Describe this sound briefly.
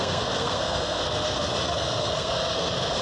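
Loaded freight train's hopper wagons rolling past on the rails.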